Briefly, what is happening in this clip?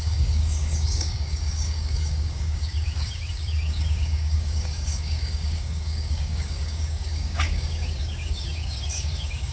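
Outdoor ambience of songbirds chirping in short repeated phrases.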